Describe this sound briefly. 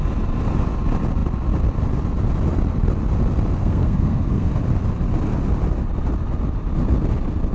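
Steady wind rush and engine and road noise from a motorcycle cruising at a constant speed, heard from the rider's position.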